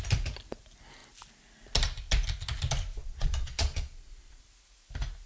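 Keystrokes on a computer keyboard: a quick run of typing, a short pause, then a second run, and a single keystroke near the end.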